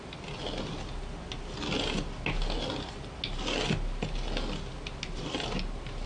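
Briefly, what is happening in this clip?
A blade drawn through thin, flour-dusted pancake dough against the work surface, cutting it into long strips: soft scraping strokes with light clicks.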